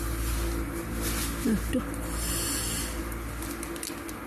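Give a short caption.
Handling noise from a phone being adjusted by hand.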